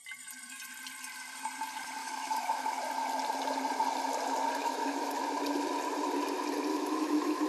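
Water poured in a steady stream from one stainless-steel thermos into another, splashing and ringing inside the metal flask. The tone rises slightly and the sound grows louder as the flask fills, smeared with echoes from a multi-tap delay.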